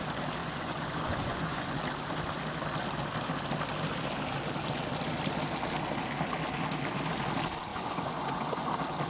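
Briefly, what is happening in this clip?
Pumped discharge gushing steadily out of an outfall pipe into a canal, the falling water churning up foam.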